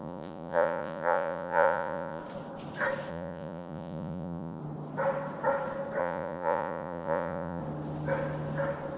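A deer-hunting hound barking on a hot deer track: runs of short, ringing barks about two a second, with a pause of about two seconds near the middle.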